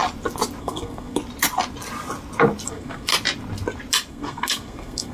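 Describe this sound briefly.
A man chewing a mouthful of rice and stewed meat close to the microphone.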